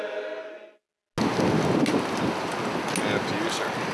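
Men's barbershop chorus holding a final a cappella chord that fades out within the first second. After a brief dead silence, a steady rushing background noise follows, with two faint clicks.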